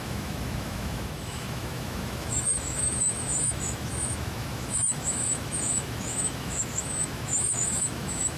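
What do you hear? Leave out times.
Northern cardinal nestlings begging for food.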